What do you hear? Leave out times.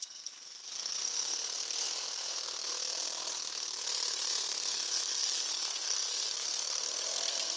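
Small engine of a Leshiy 2x2M two-wheel-drive motorcycle working under throttle as it ploughs through deep snow, its engine speed rising and falling.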